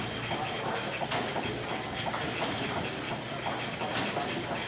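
Small stationary steam engine with twin flywheels running under live steam and driving a flat belt: a steady hiss of steam with a light mechanical clatter.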